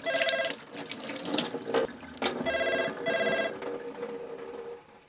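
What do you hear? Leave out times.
A telephone ringing in the British double-ring pattern.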